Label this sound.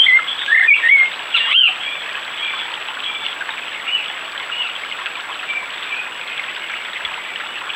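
songbird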